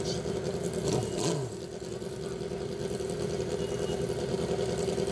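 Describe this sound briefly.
Drag-racing motorcycle engines idling steadily at the starting line.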